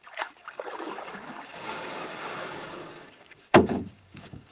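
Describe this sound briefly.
Canoe on the water.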